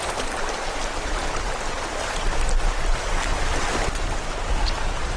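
River water rushing steadily, running high.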